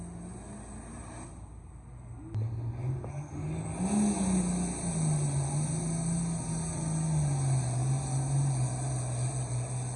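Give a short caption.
Diesel engines of pulling tractors working under full load as they drag weight-transfer sleds. A more distant engine runs first.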